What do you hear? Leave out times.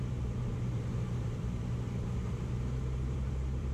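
Cessna's single piston engine and propeller droning steadily, heard from inside the cockpit on final approach.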